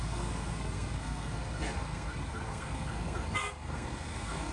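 Heavy container truck's diesel engine rumbling steadily in busy road traffic, with a short horn toot about three and a half seconds in.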